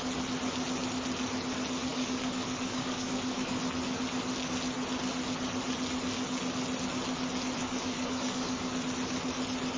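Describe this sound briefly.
Steady rain sound, an even hiss of falling water, with a continuous low tone held under it.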